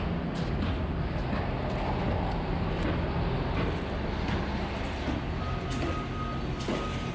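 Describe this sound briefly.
Heavy construction machinery running: a steady diesel drone with scattered clanks and knocks.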